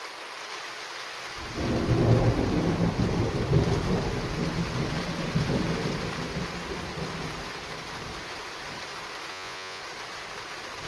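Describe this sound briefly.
Steady rain falling.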